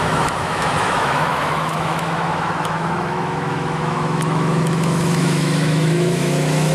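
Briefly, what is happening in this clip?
Chevrolet Nova SS's V8 running as the car pulls out onto the road and drives past.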